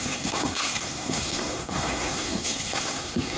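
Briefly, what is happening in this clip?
Hands handling packaging and a disc golf disc: scattered light taps, clicks and rustles.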